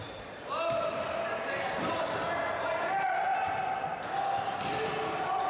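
A volleyball rally in a gymnasium: sharp hits of the ball, about six times, over voices calling out with long held cries, all echoing in the hall.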